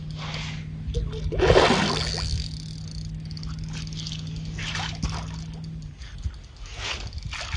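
A hooked lightning trout (golden rainbow trout) thrashing at the surface in shallow water, one splash about a second in that fades over about a second, then fainter small splashes as it is drawn toward shore.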